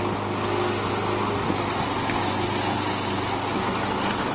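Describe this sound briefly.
A small engine running steadily, a constant drone with no change in speed.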